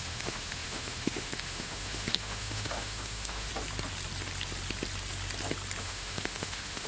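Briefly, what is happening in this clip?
Steady rainfall.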